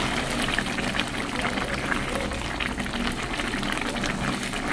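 Misua noodle soup simmering in a pan, faint steady bubbling with many small pops.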